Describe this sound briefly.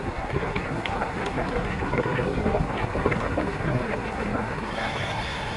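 Underwater sound of a scuba diver breathing through a regulator.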